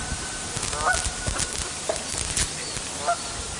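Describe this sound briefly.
Birds calling off-screen.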